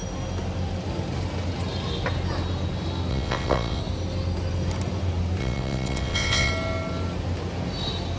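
Street background of a steady low mechanical hum, with a few faint knocks and a short high ringing tone about six seconds in.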